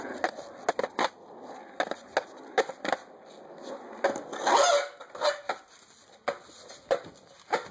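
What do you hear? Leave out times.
Footsteps on concrete and the knocking and rubbing of a handheld phone being carried while walking.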